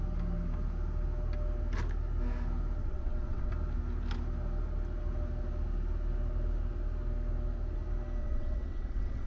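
Steady low rumble, with two sharp clicks about two and four seconds in as wire connectors are worked off an air conditioner contactor's terminals.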